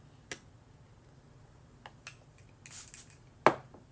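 A few sharp light clicks and taps from handling, with a brief rustle about three seconds in and the loudest click just before the end.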